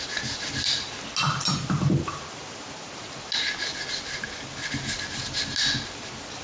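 Cleaning brush scrubbing carbon out of the inside of an AR-15 upper receiver: a dry, scratchy rubbing in short strokes, with a few sharp clicks along the way.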